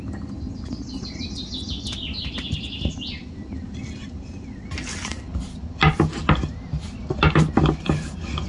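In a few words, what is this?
rolling pin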